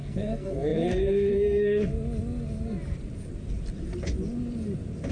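A boat engine running steadily at sea, with a loud, long held vocal shout over it about half a second in and a short hum near the end.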